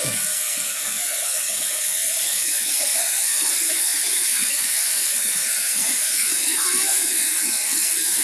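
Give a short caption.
River water rushing over rocks: a steady, even hiss.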